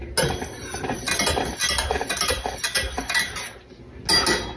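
Wire whisk stirring a boiling mixture in a small stainless-steel saucepan, ticking rapidly against the pan's sides and bottom. The ticking stops briefly near four seconds, then a short clatter follows.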